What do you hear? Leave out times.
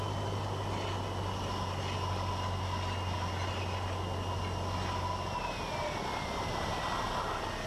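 Cessna 172N's four-cylinder engine and propeller droning steadily in the cabin during the landing.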